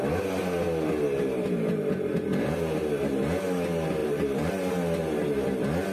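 Modified Suzuki Max 100's two-stroke single-cylinder engine, fitted with a Yamaha RX100 silencer, revved up and dropped back about once a second. This is the bike's "RX beat" exhaust note.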